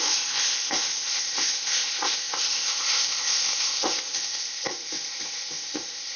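Ground beef and chopped onions sizzling steadily in a frying pan, a constant frying hiss with scattered sharp clicks every second or so.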